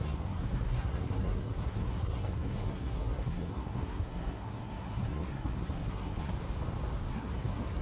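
Wind rushing over the camera microphone during paraglider flight: a steady, low, rumbling buffet.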